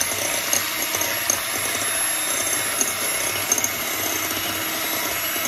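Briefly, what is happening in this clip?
Electric hand mixer beating egg whites in a glass bowl.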